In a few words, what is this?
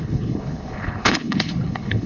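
rifle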